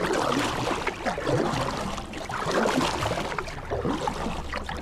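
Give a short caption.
Canoe paddle strokes in river water.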